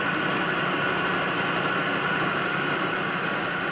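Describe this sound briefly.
Vertical milling machine spindle running with an end mill cutting the center bore of a steel motorcycle sprocket, opening it up a couple of thousandths more so it fits the sprocket adapter. A few metallic clinks come first.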